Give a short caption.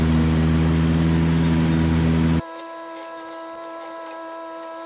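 Ventrac 4500Z compact tractor engine running steadily under load as its front mower deck cuts through brush and weeds.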